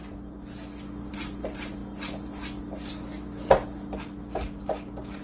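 A utensil stirring a thick mix of mashed chickpeas and tahini in a bowl: repeated scrapes and light clicks against the bowl, with one sharper knock about two-thirds of the way through. A steady low hum runs underneath.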